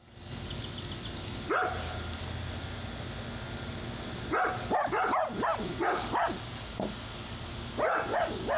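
Dog barking: one bark, then a quick run of short barks about halfway through, and another run near the end.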